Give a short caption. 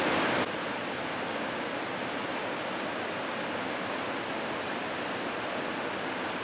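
Steady rushing noise of ocean surf, even and without distinct wave breaks, coming up in steps.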